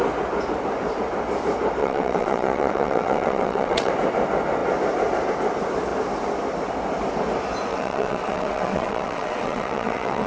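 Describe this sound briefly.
Electric train running, heard from inside the carriage.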